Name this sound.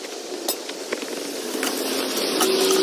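footsteps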